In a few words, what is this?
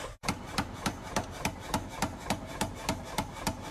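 power hammer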